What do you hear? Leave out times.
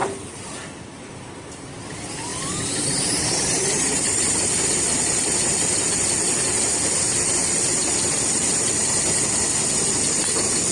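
Toilet paper converting line machinery.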